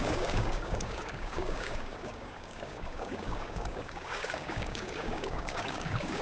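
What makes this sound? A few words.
kayak paddle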